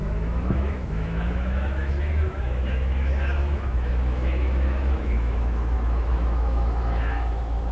Jacksons Ln, Scarborough, UK - olivers mount road racing 2021 ...
bob smith spring cup ... twins group A practice ... luhd pm-01 mics to zoom h5 ...
22 May, 10:20